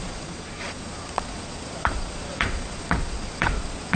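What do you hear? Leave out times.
Small hatchet striking short wooden stakes into the ground beside a row of logs.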